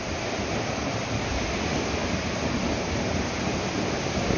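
Three waterfalls spilling down a rock cliff into a shallow pool: a steady, unbroken rush of falling water.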